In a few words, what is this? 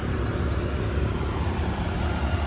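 road traffic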